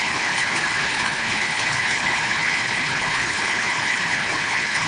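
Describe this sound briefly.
Electric hand mixer running steadily while its beaters whip egg yolks in a glass bowl, with a few sharp clinks of the beaters against the glass.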